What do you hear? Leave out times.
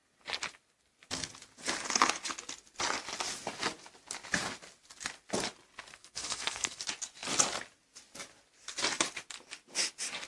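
Footsteps crunching and scraping over rubble and debris inside a small ruined room, in irregular bursts.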